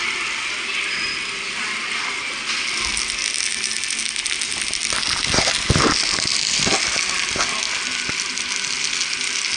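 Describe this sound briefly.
Pork shank in barbecue sauce sizzling on a hot iron serving platter.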